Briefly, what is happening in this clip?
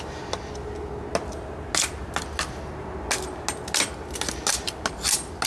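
Kershaw Camp 10 machete chopping a thin branch: many sharp blade strikes at an uneven pace, some in quick runs of several blows.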